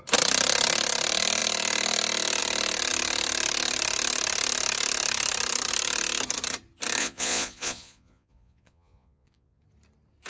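Milwaukee M18 Fuel 3/4-inch cordless impact wrench hammering for about six seconds as it drives the forcing screw of a U-joint puller, pressing a U-joint bearing cap out of a driveshaft yoke. It then gives four short bursts and one more near the end.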